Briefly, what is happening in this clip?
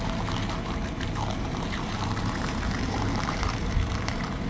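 A long-handled brush scrubbing through thick wash foam on a motorcycle, a wet, crackly squishing of suds with scattered small clicks, over a steady low hum.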